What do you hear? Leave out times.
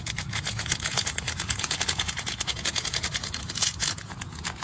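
Dry, crisp topping being crushed and crumbled by hand into a bowl of porridge: a fast, fine crackling and crinkling.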